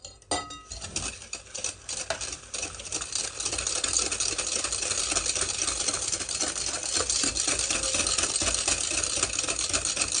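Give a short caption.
Wire balloon whisk beating eggs and sugar in a glass mixing bowl: fast, steady clattering of the wires against the glass.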